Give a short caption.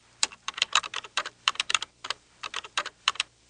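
Typing on a computer keyboard.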